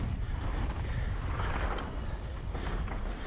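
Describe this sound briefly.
Wind buffeting a helmet camera's microphone and the tyres of a mountain bike rumbling over a dirt and root trail at speed, with frequent knocks and rattles from the bike over bumps.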